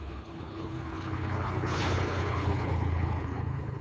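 A motor vehicle's engine running close by, a low steady sound that grows louder from about a second in and stays up through the middle, with a brief hiss about two seconds in.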